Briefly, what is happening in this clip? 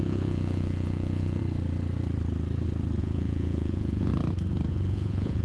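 Dirt bike engine running under way, the revs rising and falling with the throttle, with clatter from the bike over rough trail ground.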